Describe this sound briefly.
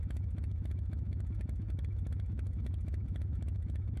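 Motor scooter engine idling steadily and loudly, close up, with an even low pulsing from its firing strokes.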